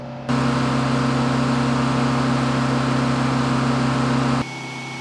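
Steady mechanical hum with a low droning tone. About half a second in it jumps to a louder, fuller hum, then about three-quarters of the way through it drops suddenly back to a quieter hum with a thin high whine.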